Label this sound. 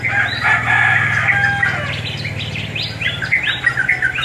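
parrot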